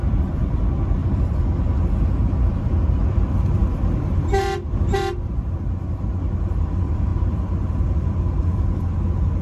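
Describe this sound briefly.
Truck cab on the highway: a steady low drone of engine and road noise.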